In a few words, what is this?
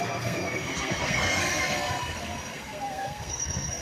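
bus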